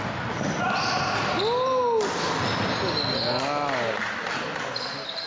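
Basketball game in a gymnasium: a ball bouncing on the court and players' voices over the gym's din, with two short wavering calls in the middle. The sound fades out near the end.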